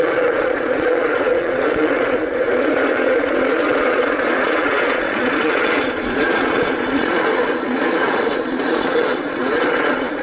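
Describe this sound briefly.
Hand-cranked rope-twisting machine running, its gear head whirring and grinding as it twists the strands into rope, with a rhythmic rise and fall in the sound. It starts suddenly and runs loud and steady.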